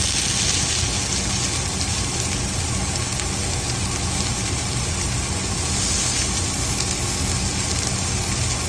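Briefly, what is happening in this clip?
Food frying in a pan, a steady sizzle with a constant low hum underneath.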